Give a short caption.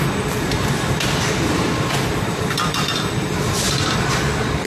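Steady low hum of bakery machinery.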